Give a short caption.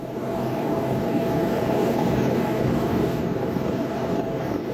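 Passenger shuttle boat's engine running steadily at cruising speed, a constant drone with a few held tones, mixed with wind and water rush.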